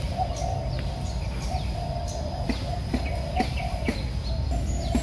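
Outdoor animal sounds: short, repeated low calls mixed with quick, high falling bird chirps, over a steady low rumble.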